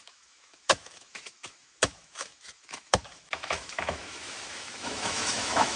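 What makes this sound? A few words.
knocking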